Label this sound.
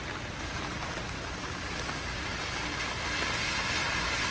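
rain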